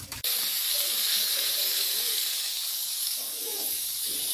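A steady hiss starts abruptly about half a second in, with faint voices underneath.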